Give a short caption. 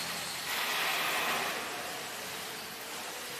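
Loud construction-site noise: a high-pitched squealing hiss over a steady low machine hum.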